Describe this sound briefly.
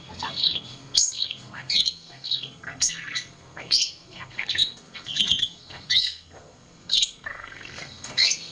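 Budgerigar chatter: a fast, unbroken run of short, sharp chirps, clicks and squawks.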